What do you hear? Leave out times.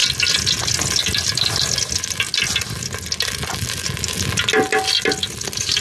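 A metal utensil clinking and scraping irregularly in a pot.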